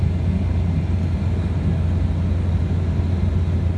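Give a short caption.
Steady low drone of a jet airliner in flight, engine and airflow noise heard inside the cabin from a window seat beside the wing-mounted turbofan.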